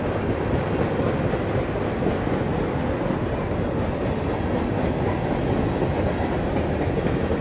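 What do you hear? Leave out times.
Freight train cars rolling past.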